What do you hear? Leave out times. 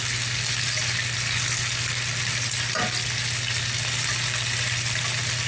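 Chicken wings sizzling steadily in oil in a nonstick frying pan.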